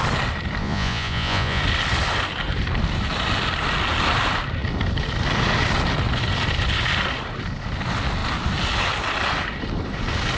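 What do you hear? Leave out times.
Wind noise on the microphone with skis scraping and hissing over groomed snow as the skier carves turns downhill.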